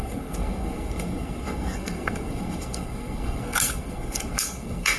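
Rubber bands being stretched and snapped around a small 3D-printed plastic mold to clamp its halves shut: faint handling clicks, then three sharp snaps near the end.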